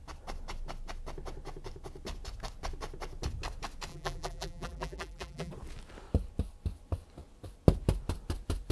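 A stiff two-inch brush loaded with thick dark oil paint tapping against a stretched canvas, a quick, soft run of taps, several a second, with a few duller thumps from the canvas. It is the tap-and-turn stroke that lays in hanging evergreen foliage.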